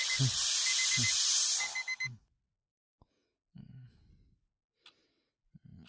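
Alarm clock ringing loud and fast, with a rapid beeping over a rattling ring and a pulsing beat about three times a second, cutting off suddenly a little under two and a half seconds in. Then a waking man makes two faint low sleepy groans.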